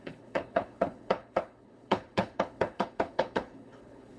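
A spoon tapping quickly against a bowl of seasoning paste, in two runs of about five taps a second with a short pause between them.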